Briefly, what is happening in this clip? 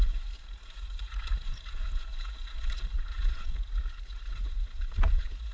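Enduro motorcycle ridden over rough ground: a low rumble with a few knocks from bumps.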